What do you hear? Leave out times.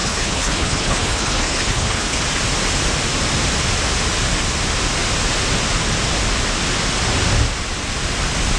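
Steady roar of a tall waterfall plunging into its plunge pool.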